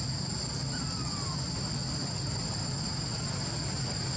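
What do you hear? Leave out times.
Outdoor ambience: a steady low rumble under a steady high-pitched insect drone.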